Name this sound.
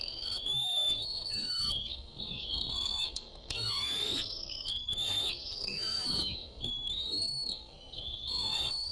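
bald eaglet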